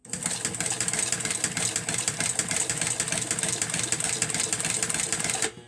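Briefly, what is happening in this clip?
Small electric sewing machine: a couple of clicks.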